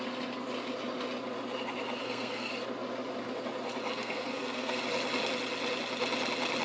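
Metal lathe running at a steady speed, its chuck spinning a 3D-printed plastic pulley part while a small hand tool is held in the part's bore.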